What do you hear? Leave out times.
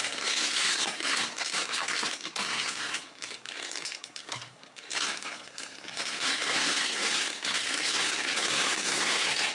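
White plastic poly mailer bag crinkling and rustling as it is opened and handled.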